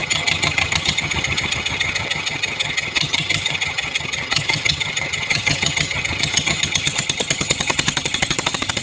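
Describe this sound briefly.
16 hp diesel engine running just after catching from a hand-crank start, puffing white smoke as it warms from cold. Its evenly spaced firing beats grow quicker and stronger.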